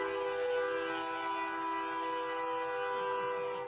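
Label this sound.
truck horn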